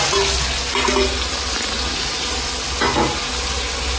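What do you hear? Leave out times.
Metal spatula scraping and clinking against a metal kadai as banana flower fries in coconut cream, over a steady sizzle.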